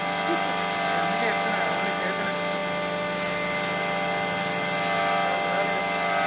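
Electric flour mill running with a faint, steady hum as soaked rice is ground into flour.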